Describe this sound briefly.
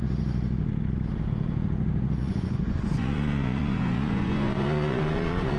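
Ducati Panigale V4R's V4 engine heard from the rider's seat with wind noise, first running steadily.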